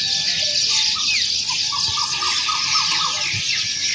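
Many birds chirping in the trees, a dense high chorus of short falling chirps, with one bird giving a quick run of lower notes from about a second in until past the middle.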